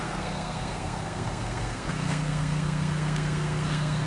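A faint low steady mechanical hum, with a stronger steady tone joining about halfway through.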